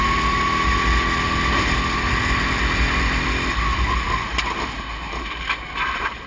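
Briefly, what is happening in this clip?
Go-kart engine heard from onboard at racing speed, its pitch climbing and falling through the corners.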